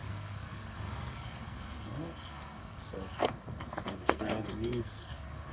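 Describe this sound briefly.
Insects buzz steadily, with rows of high chirps repeating throughout.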